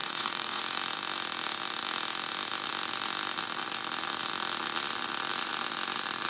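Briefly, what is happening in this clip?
Wire-feed (MIG-type) welder arc laying one continuous bead on square steel tubing.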